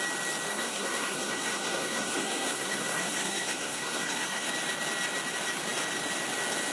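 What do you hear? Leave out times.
Military aircraft turbine engines running steadily, a constant noise with a high, steady whine over it.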